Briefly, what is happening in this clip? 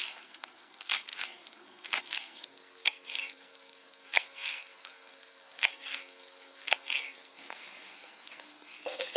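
Steady high insect chirring under a run of sharp clicks and knocks.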